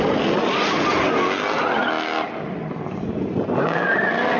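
Car tyres screeching as a car spins donuts, with the engine under load. It drops off for about a second past the middle, then picks up again with a rising rev near the end.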